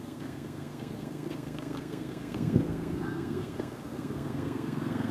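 A motorcycle engine running, growing louder toward the end as the bike comes close, with a single thump about two and a half seconds in.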